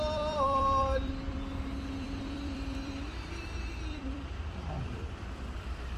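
A voice chanting a prayer holds a long note that steps down and breaks off about half a second in, followed by a lower held note that ends about two and a half seconds in. A steady low rumble of street traffic runs underneath.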